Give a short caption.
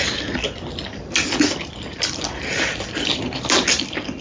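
A person chewing and biting food, with irregular light clicks and crunches.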